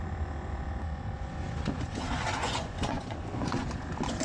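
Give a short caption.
Isobutane canister camp stove burning steadily, a low rumbling hiss under everything.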